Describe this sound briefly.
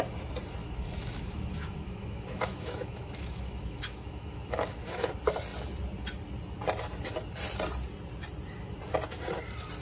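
A tablespoon scooping brown sugar from a container and tipping it into an aluminium cooking pot: light, irregular clicks and taps of the spoon against the container and the pot, over a faint low hum.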